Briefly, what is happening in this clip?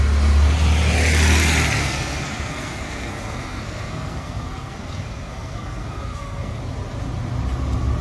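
Motor vehicles driving past on a rain-wet street.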